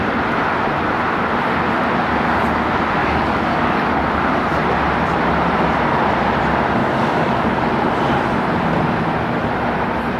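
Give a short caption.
Jet engines of aircraft taxiing at an airport.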